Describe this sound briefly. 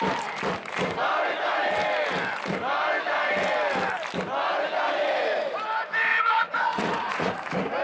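A football supporters' section singing a chant together, with rhythmic clapping.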